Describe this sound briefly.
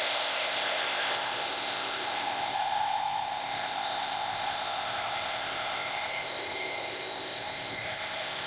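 Powerhouse cut-off machine's 355 mm abrasive wheel grinding through steel tubing, throwing sparks: a steady motor whine over a loud grinding hiss.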